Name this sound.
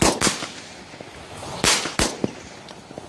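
firework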